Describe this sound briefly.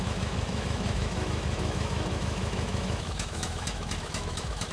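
Tractor engine sound chugging steadily with a fast, even knocking beat.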